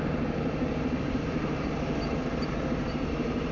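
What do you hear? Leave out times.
Kawasaki ZX-25R's 249 cc inline-four running under way through an aftermarket 'prekjo' exhaust.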